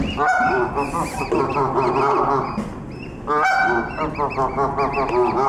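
Adult Canada geese honking: a loud honk about half a second in and another at about three and a half seconds, with a run of short, quick calls between and after them.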